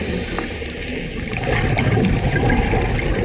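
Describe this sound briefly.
Scuba diver breathing through a regulator underwater.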